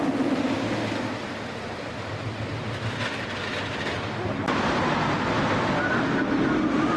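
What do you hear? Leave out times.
Roller coaster trains running on their tracks, a steady rumble with riders' screams, changing abruptly several times.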